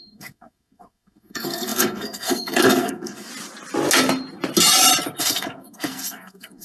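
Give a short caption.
Kitchen clatter: metal tongs clinking and scraping against the gas stove's grate and nearby pans as a chapati is turned and lifted off the flame.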